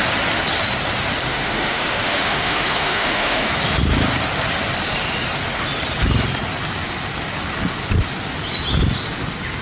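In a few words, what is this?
cooking pan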